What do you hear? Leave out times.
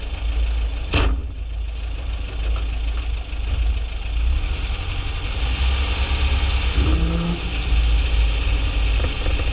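Vintage Volkswagen Beetle's air-cooled flat-four engine running as the car drives, heard from inside the cabin.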